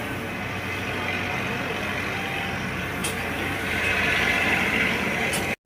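A Yutong coach running, heard from inside the driver's cab: a steady hiss with a faint low hum, a single click about two and a half seconds in, and a louder hiss from about three and a half seconds in that cuts off suddenly near the end.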